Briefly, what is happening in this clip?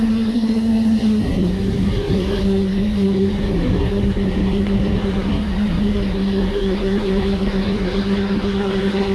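Quadcopter's electric motors and propellers buzzing steadily, heard close up from the camera it carries, over a rough low rumble.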